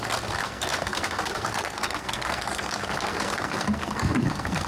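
A crowd applauding: many people clapping at once in a dense, steady patter.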